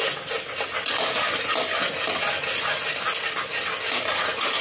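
A spoon stirring and scraping spice masala as it fries in oil in a pressure cooker, with a steady frying hiss and scattered clicks of the spoon against the pot. The masala is being fried until its raw taste cooks off.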